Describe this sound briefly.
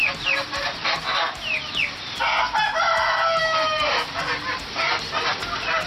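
Backyard poultry calling: clucking and crowing.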